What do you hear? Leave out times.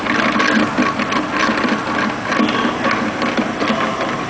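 Automatic miter saw running with a steady machine hum, overlaid by bursts of metallic clattering and rattling as the aluminium profile and clamp are handled.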